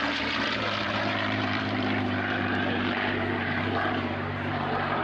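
P-51D Mustang's Packard Merlin V-12 engine and propeller droning steadily in a banking flypast, the pitch dropping slightly about half a second in.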